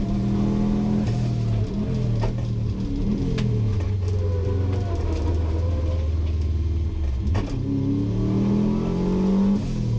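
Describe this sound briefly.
Subaru GC8 WRX's turbocharged flat-four engine, heard from inside the cabin, revving hard through the gears. The pitch climbs and drops again and again with the shifts and lifts, with a few sharp clicks along the way.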